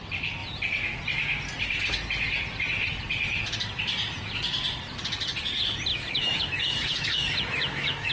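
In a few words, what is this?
birds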